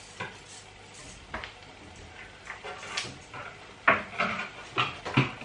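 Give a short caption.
Kitchen clatter of cookware being handled: scattered knocks and clinks of a glass pot lid, a spoon and a non-stick pot.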